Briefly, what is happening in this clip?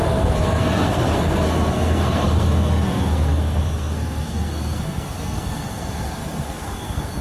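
METRORail light-rail train running past with a steady low rumble and scattered clicks from the wheels on the rails.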